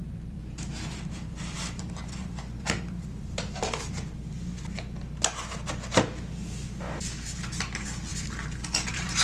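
Small cardboard boxes being handled and set down on a wooden tabletop: scattered light knocks, taps and rustles, with two sharper knocks about five and a half and six and a half seconds in.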